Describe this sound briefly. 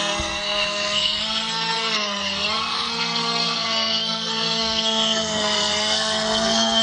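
A hovercraft's fan motor running with a steady whine.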